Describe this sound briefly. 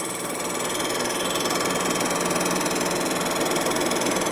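Metal-cutting machine running steadily as it takes a light resurfacing cut, about two thousandths of an inch, across a warped Harley-Davidson Sportster cylinder head, with a high hiss over the machine's running.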